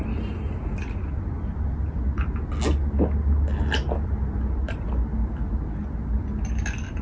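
Close-miked mouth sounds of eating bulalo beef: chewing with scattered short wet clicks and smacks, and swallowing while drinking from a glass about halfway through. A brief dropout just after the start, and a faint low hum underneath.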